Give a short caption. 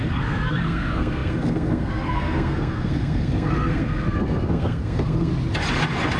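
Steel roller coaster train running along its track, heard from on board: a steady loud rumble with wind buffeting the microphone.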